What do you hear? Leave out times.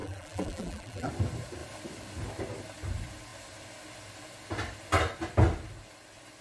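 Kale and onions sizzling steadily in a pot.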